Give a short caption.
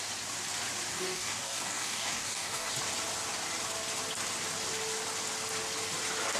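Steady hiss of water spraying from a hose into a pool.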